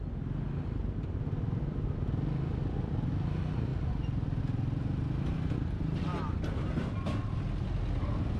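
Motorcycle tricycle engine running steadily with street traffic around it. Brief voices cut in about six seconds in.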